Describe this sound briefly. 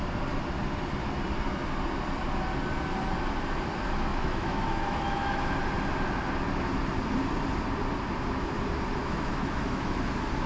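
Tokyo Metro 7000 series subway train with Mitsubishi two-level IGBT VVVF traction equipment and 160 kW motors, running at speed between stations. A steady rumble of wheels on rail, with faint short tones from the traction equipment coming and going.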